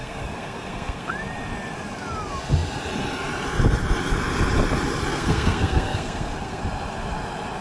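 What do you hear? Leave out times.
Steady roar of a portable gas canister stove's burner under a pot of crabs cooking, with wind buffeting the microphone.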